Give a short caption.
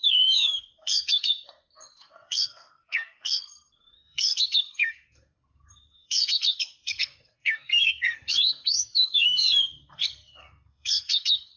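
A young wild-caught Oriental magpie-robin singing loudly and without let-up: fast, varied phrases of sweeping whistles, sharp notes and trills in long bouts, broken only by brief pauses.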